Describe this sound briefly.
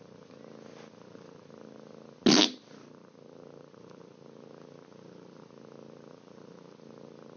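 Domestic tabby cat purring steadily and softly close to the microphone.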